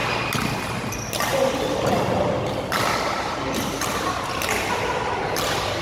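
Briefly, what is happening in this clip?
Badminton rally.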